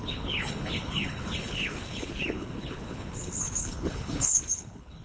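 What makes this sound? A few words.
bird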